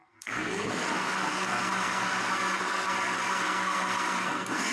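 Countertop blender switching on about half a second in, spinning up and then running steadily as it blends a liquid cake batter; its motor pitch steps up slightly near the end.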